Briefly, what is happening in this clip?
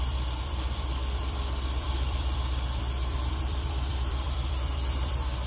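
Mercedes-Benz 3.5-litre V8 with Bosch D-Jetronic fuel injection idling steadily, starting abruptly after a moment of silence. The auxiliary air slide has just been cleaned and refitted, and the engine is running evenly on it.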